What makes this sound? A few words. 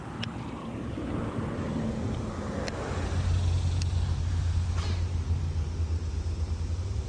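vehicle engine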